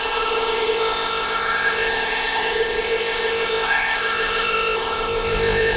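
DeWalt palm router running with a roundover bit, cutting a 1/8-inch roundover along the top edge of a wooden board: a steady, unbroken whine.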